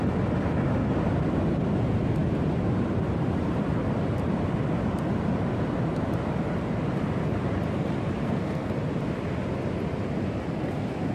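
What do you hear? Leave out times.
Steady rush of surf breaking on a sandy beach, mixed with wind on the microphone, with a few faint crackles from a driftwood fire.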